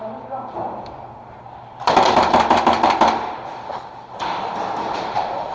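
Airsoft gun firing a rapid automatic burst of about ten sharp shots, roughly eight a second, lasting just over a second.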